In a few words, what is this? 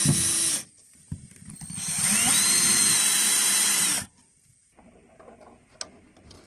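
cordless drill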